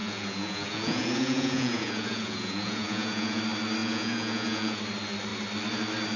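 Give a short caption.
RC tricopter's electric motors and propellers buzzing steadily in flight, heard up close from a phone mounted on the aircraft, with a high whine over the hum.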